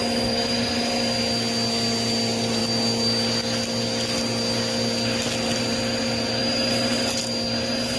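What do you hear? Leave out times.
Vacuum cleaner running steadily: a continuous rush of air with a steady high motor whine.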